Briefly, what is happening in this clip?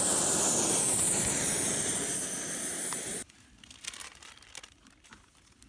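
Snow Peak GigaPower canister stove burning with a steady hissing roar.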